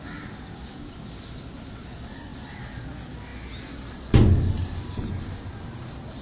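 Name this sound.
birds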